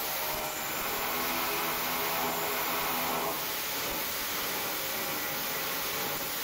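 Flux-cored arc welding: the wire-feed gun's arc crackling and hissing steadily as a bead is run up a vertical steel seam, with a faint steady hum underneath.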